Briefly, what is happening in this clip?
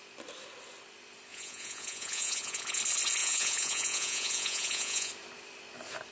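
Hot soldering iron sizzling.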